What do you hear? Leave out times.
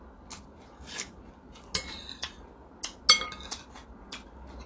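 A person chewing malatang, with scattered sharp clicks of metal chopsticks and tableware against ceramic bowls.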